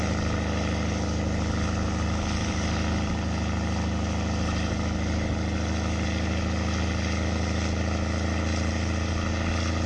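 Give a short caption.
Straight-piped Mack truck engine pulling hard under a heavy lowbed load, its loud exhaust note slowly climbing in pitch.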